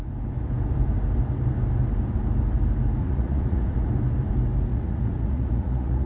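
Steady low rumble of a car driving, heard from inside the cabin: engine and tyre noise on the road, fading in over the first second.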